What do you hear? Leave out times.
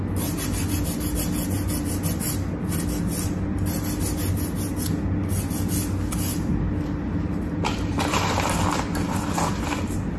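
A nail file rasping across fingernails in repeated back-and-forth strokes with short pauses, over a steady low hum.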